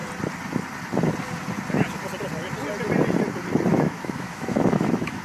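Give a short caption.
Engines of heavy construction machinery running steadily, with people talking indistinctly over them in bursts.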